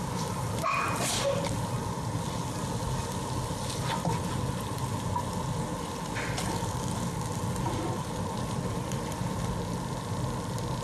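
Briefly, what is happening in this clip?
Salted fish and green chili paste sizzling softly in a cast iron skillet while a silicone spatula stirs it. There are a few scrapes and knocks against the pan.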